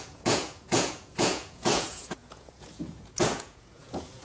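Hanging file folders in a filing cabinet drawer being flipped through one by one, each cardboard folder giving a short swish. About two a second at first, then slower and more spaced out for the rest.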